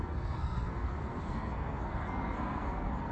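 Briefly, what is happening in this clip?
GEPRC Cinelog 35, a ducted 3.5-inch cinewhoop, flying: its motors and propellers buzz.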